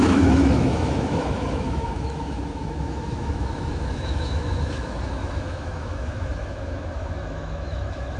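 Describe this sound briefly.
A Tramlink Stadler Variobahn tram passing close by on its rails.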